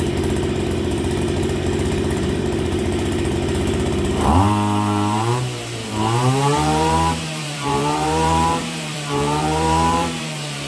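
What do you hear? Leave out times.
Echo Kioritz EM253 brushcutter's two-stroke engine idling.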